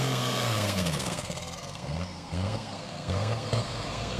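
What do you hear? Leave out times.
John Deere pulling tractor's engine at full power under load.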